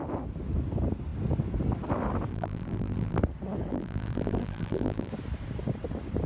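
Wind buffeting the microphone on a moving motorbike, with road and engine noise underneath. One sharp click about three seconds in.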